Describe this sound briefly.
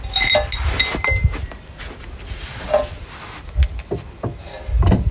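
Steel suspension parts and hand tools being handled: irregular clinks, knocks and clanks.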